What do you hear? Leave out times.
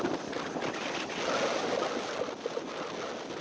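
Rough sea waves surging and breaking against a concrete seawall, mixed with wind blowing on the microphone.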